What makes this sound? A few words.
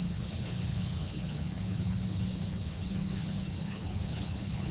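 insects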